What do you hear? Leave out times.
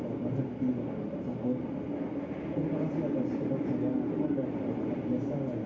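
Steady running rumble of the Argo Parahyangan passenger train's wheels on the rails, heard from inside the coach, with faint scattered clicks.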